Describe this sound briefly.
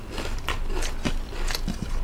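Close-miked chewing and crunching as two people eat rice and fried chicken gizzard with their hands: a steady run of irregular small biting clicks and wet mouth sounds.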